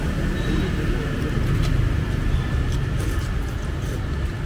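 Steady low rumble of street traffic, with a few faint clicks of a spoon and chopsticks against a soup bowl.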